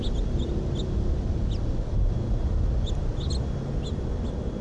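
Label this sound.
songbird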